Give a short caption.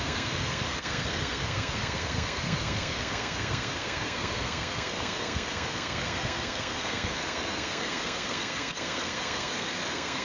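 Waterfall cascading over stepped rock ledges: a steady rush of falling water.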